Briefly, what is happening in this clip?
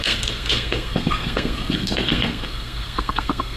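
A cat batting a small toy ball around a cardboard scratcher: irregular sharp taps and knocks.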